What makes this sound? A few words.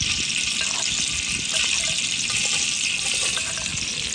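frying pan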